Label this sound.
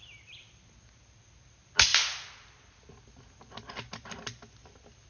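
air rifle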